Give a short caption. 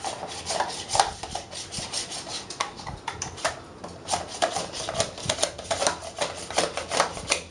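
Plastic handheld mandoline slicer slicing a Roma tomato.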